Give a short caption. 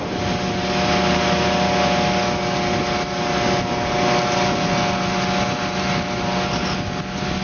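John Deere 7450 self-propelled forage harvester chopping maize and blowing it into a trailer, with a John Deere tractor running alongside.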